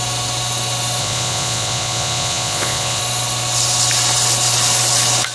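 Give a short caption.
Steady electrical hum and hiss from the recording itself.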